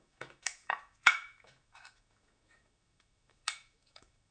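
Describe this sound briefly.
Plastic wet-cat-food containers being handled, with scattered crinkles and sharp clicks.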